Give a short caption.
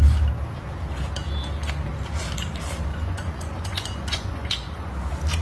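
Wooden chopsticks clicking and scraping against a ceramic bowl as food is shoveled into the mouth.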